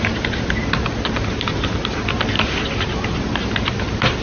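Typing on a tablet's slim keyboard cover: quick, irregular key taps, with one sharper tap a little after four seconds in.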